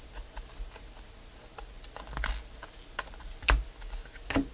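Baseball trading cards being flipped and slid one by one through the hands: a scatter of light clicks and snaps of card stock, with a few sharper ones in the second half.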